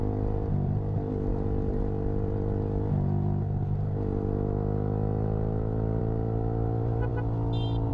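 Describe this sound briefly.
On-board sound of a Yamaha R15 V3's single-cylinder engine pulling the bike along at road speed, over low wind rumble.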